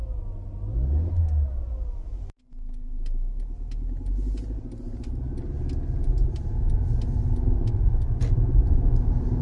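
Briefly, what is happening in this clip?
Mercedes C250 (W204) four-cylinder engine droning heavily through the cabin while driving.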